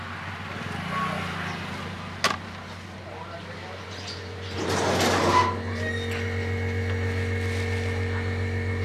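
A motor running with a steady low hum, a sharp click a little before two and a half seconds in, and a rushing surge about four and a half seconds in, after which it settles into a steadier, louder drone.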